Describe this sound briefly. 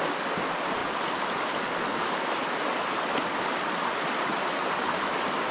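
Fast, shallow river water rushing steadily over rocks in a riffle of pocket water.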